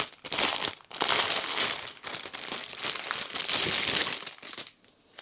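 Clear plastic bag crinkling as it is torn open and pulled off a bundle of small plastic drill bags, the rustle coming in several rushes and dying down near the end.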